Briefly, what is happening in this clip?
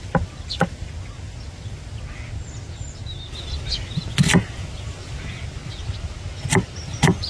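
Chef's knife slicing a red onion on a thick wooden log-round cutting board.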